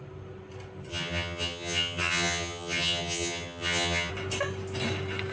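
Scratchy scraping and clattering against a hard plastic tub as a rose-ringed parakeet moves about in it, starting about half a second in, over a steady low hum.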